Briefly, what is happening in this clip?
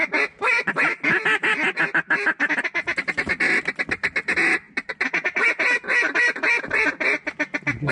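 Duck calling.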